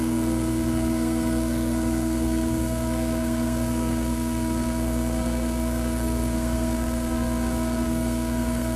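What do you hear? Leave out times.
Steady electrical hum and buzz, a few fixed tones held unchanging over a low drone, with no programme sound over it.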